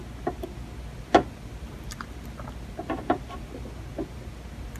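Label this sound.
soldering iron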